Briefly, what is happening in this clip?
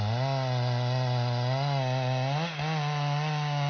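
Large two-stroke chainsaw cutting through a rain tree trunk at full throttle, its pitch dipping again and again as the chain loads up in the wood.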